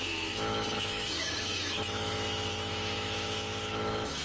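Wire wheel on a power tool running steadily, scrubbing rust off the end of an exhaust pipe to clean it up so that it fits further into the muffler. The motor drops off near the end.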